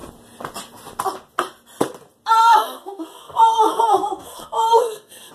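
A few sharp knocks, then a woman's short wordless vocal outbursts, about five of them, each bending in pitch.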